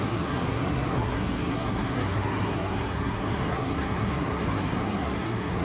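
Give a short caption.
Steady, even outdoor roar with no distinct events, of the kind made by surf and distant road traffic together.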